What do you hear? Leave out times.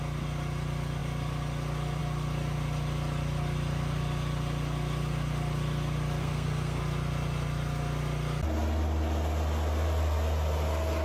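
Farm machinery running steadily in three separate clips. First a calf milk-feeding cart hums.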